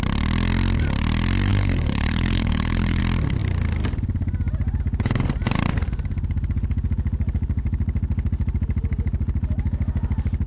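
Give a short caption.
ATV engine running under load while towing a rider through snow.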